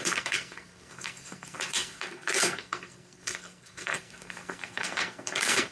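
Plastic retail bag crinkling and rustling as it is pulled open by hand: irregular crackles, with the loudest about two and a half seconds in and again near the end.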